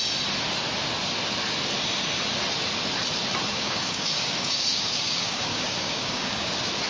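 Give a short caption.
Sealing machine on a packaging line running steadily, a loud continuous mechanical noise.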